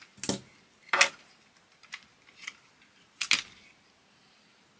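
Sharp plastic clicks and knocks as the circuit board of a Fluke 12 multimeter is prised and lifted out of its plastic case. There are about six irregular clicks, the loudest just over a second in and a double knock about three and a half seconds in.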